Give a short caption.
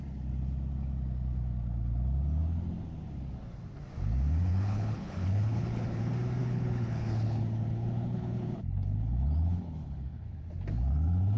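Off-road 4x4's engine running and revving up and down again and again.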